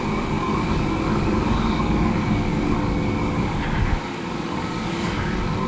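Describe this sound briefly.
Motorcycle riding at road speed.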